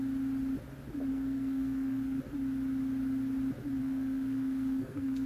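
A strange steady pure tone, a single-pitched hum, that breaks off for a moment four times at uneven intervals of about one and a half seconds. It comes on as the scan tool establishes communication with the fuel pump control unit.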